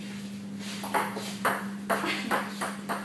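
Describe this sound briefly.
A table tennis ball bouncing on the table.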